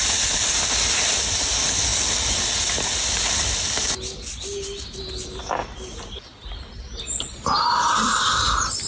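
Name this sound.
cooking fire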